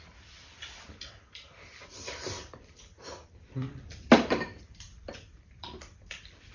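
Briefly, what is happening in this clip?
Two people eating glass noodles: chopsticks and spoons clicking against ceramic bowls, and chewing.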